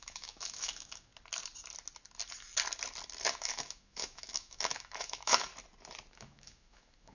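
Foil wrapper of a hockey card pack being torn open and crumpled in the hand: a run of irregular crinkling rustles that dies away about six and a half seconds in.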